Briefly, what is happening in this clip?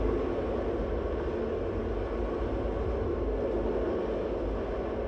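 Underground metro train running through a tunnel: a steady rumble.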